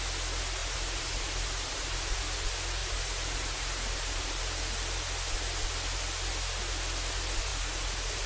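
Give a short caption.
Loud, even static hiss that does not change, covering every other sound.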